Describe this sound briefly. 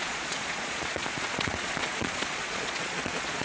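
Steady rain, with heavy drops striking an umbrella overhead as many sharp separate taps.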